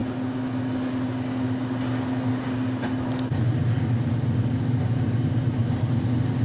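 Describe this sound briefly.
Daewoo washing machine running.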